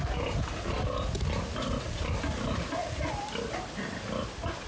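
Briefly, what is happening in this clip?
Sows grunting repeatedly in their pens, short low grunts one after another.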